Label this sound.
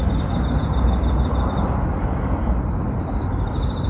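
insect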